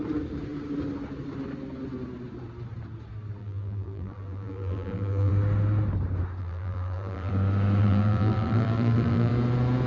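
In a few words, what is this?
motorcycle exhaust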